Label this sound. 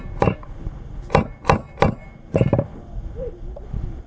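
hammer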